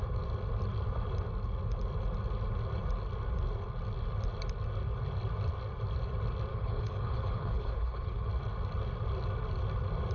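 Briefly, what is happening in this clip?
Wind buffeting the microphone of a handlebar-mounted action camera on a road bike at riding speed, a loud steady rumble with road noise from the tyres.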